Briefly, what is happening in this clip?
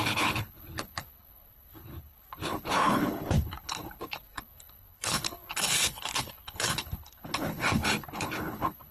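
Nikon FE2 film SLR being worked through a shutter test: the advance lever ratchets as it cocks the shutter, the shutter-speed dial clicks through its stops, and the vertical-travel titanium focal-plane shutter fires with a sharp click. This comes as about eight bursts of clicking with short pauses between them.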